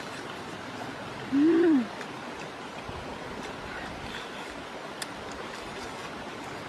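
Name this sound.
human hum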